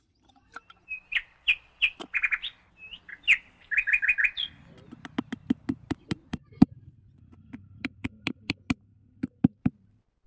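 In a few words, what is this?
hammer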